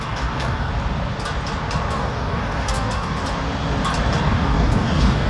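Rain falling, with scattered sharp drip taps and a low rolling rumble of distant thunder that swells over the last few seconds.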